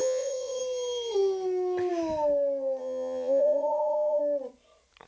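Female gray wolf howling: one long howl that rises at the start, then falls slowly in pitch and breaks off about four and a half seconds in, with a second howl starting right at the end.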